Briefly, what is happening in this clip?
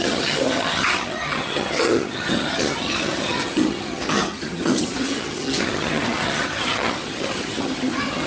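Kitchen clatter: a spatula clinking and scraping in a frying pan as dry rolled oats are stirred, with several sharp knocks of utensils against pots. Voices are heard in the background.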